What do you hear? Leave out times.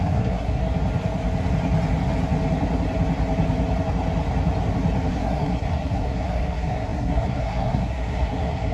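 Class 456 electric multiple unit standing at the platform with its on-board equipment running.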